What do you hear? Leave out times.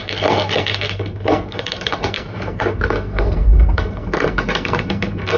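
Irregular clicks, taps and knocks of a model locomotive and its plastic packaging being handled.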